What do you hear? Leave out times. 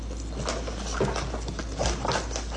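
A person biting into and chewing a juicy bacon cheeseburger: irregular soft wet smacks and clicks of mouth and food.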